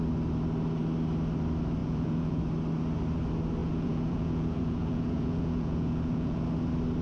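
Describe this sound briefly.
Cessna 150's four-cylinder Continental O-200 engine and propeller in cruise flight, a loud, steady drone heard inside the cockpit.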